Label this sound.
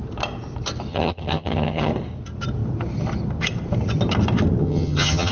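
ratchet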